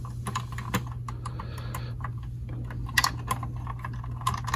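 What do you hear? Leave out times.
Small hard-plastic clicks and taps as a G.I. Joe Motor Viper figure is fitted into the seat of a Cobra STUN toy vehicle and its hands pressed onto the handlebar pegs, irregular and scattered.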